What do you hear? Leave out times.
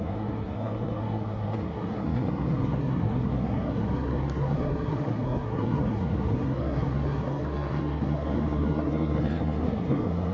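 Heard from inside the cabin: a 2004 Neoplan AN459 articulated transit bus's Caterpillar C-9 ACERT diesel engine running under way.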